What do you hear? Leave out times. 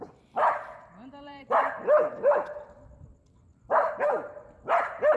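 A dog barking repeatedly in quick runs of two to four loud barks with short pauses between, while squared off with a cat.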